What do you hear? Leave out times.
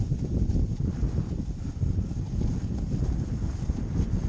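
Wind buffeting a GoPro action camera's microphone as it rides down a ski slope with a snowboarder: a loud, uneven, gusting rumble that never lets up.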